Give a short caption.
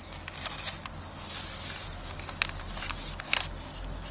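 Silicone pastry brush dabbing and stroking egg wash over raw pie pastry, and fingers pressing a dough strip onto it.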